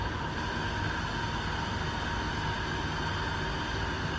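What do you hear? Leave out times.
Steady machine noise: an even hiss with a few steady whining tones running through it.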